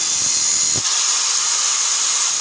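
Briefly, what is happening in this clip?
Makita angle grinder running, its thin cut-off wheel grinding into the steel of an axe head clamped in a vise: a steady, high hissing whine.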